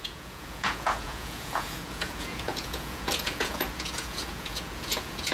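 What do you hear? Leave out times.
Irregular metallic clicks and clinks of hand tools at work on the engine during a spark plug change, over a steady low hum.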